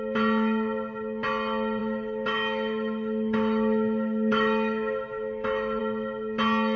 Imp. de Leglise, Chénelette, France - Chénelette - clocher
Chénelette - Rhône
clocher - 19h + Angélus
France métropolitaine, France, 26 August 2018, 19:00